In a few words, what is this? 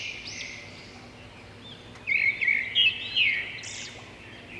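bird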